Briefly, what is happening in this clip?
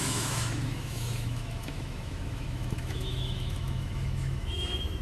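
Steady low engine-like hum of a motor vehicle running.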